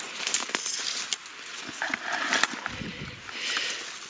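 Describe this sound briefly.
Grass and dry stems rustling and crackling in irregular spells as they are brushed past and pushed aside by hand.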